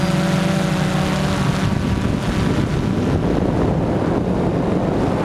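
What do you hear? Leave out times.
Storm X3 drone's electric motors and propellers humming in flight, heard from the camera on board.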